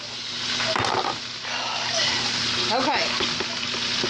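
Chopped cabbage frying in a skillet with bacon, a steady sizzle, with one sharp knock about a second in.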